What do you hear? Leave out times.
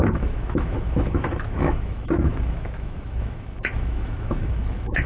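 Irregular clicks, knocks and clatter of hand tools and scrap parts being handled during dismantling.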